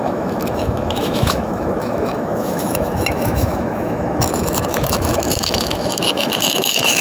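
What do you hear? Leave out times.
A metal spoon scraping and clinking against rock and gravel as material is dug out of a bedrock crevice.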